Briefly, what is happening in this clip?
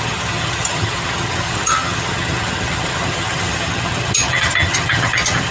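Light clinks and knocks of glass and kitchen utensils against a glass blender jar.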